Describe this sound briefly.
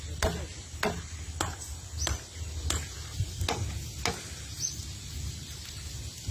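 A hammer driving wooden stakes into mud.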